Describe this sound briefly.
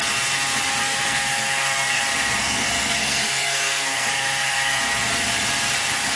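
Electric hand mixer switched on and running steadily, its twin beaters whisking cake batter in a glass bowl.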